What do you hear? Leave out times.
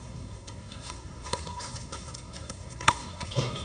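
Pickleball rally.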